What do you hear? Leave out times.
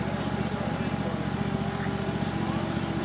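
A steady low motor drone with a constant thin whine above it, unchanging throughout, with faint voices underneath.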